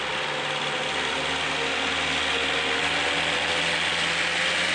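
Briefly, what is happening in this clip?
Engine of a truck-mounted forklift carrying a pallet of sod, running steadily and growing louder as the forklift drives closer.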